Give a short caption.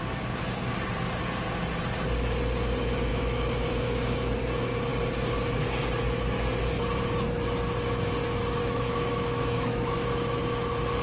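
Roland Soljet Pro III XC-540 wide-format inkjet printer/cutter printing, its print-head carriage sweeping back and forth.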